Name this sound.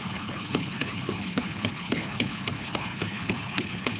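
mallet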